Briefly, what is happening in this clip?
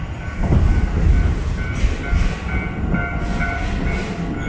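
Furano-Biei Norokko train heard from its open-window car as it runs along the line: wheels rumbling and clattering on the rails.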